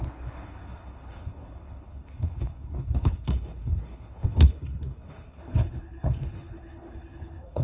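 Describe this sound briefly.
Pipe wrench clinking and knocking against the threaded steel gland cap of a hydraulic cylinder as the cap is tightened.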